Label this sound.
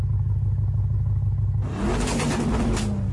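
car exhaust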